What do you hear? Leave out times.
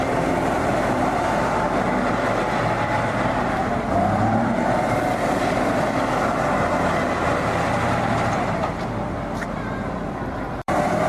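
Pegaso tractor unit's diesel engine running hard at fairly steady revs as the truck drifts on wet asphalt.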